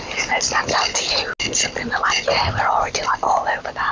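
Hushed, whispered talk between people close to the microphone, with a brief cut-out in the sound about one and a half seconds in.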